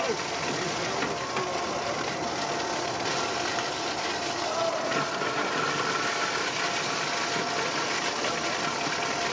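Steady machine hum with faint whining tones held level through it, under indistinct crowd chatter.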